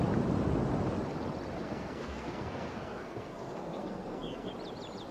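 Surf washing onto a sandy beach at a river mouth: a steady rushing that slowly eases, with a few faint bird chirps in the second half.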